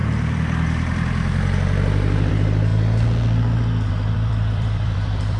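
Land Rover Defender 110's engine pulling steadily under load as it climbs a snow-covered track and passes close by, a strong low engine note that swells slightly midway.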